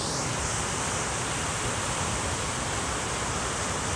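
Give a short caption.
Jets of a large fountain splashing into its pool: a steady rush of falling water.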